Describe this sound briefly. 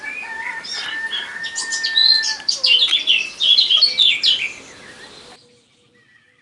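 Domestic chickens calling.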